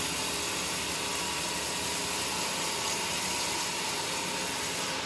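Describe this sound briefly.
Portable band sawmill running steadily, its band blade cutting lengthwise through a bayur log.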